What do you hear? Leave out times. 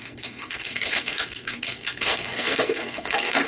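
Foil wrappers of Panini Mosaic basketball card packs crinkling and tearing as the packs are ripped open by hand. It comes in irregular bursts with a few sharp snaps and two short pauses.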